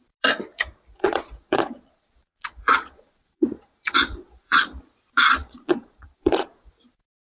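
Eating sounds: about a dozen short, irregular clicks and crunches from spoons and forks against plates and chewing of fried food, with no speech.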